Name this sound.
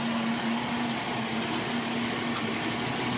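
truck engine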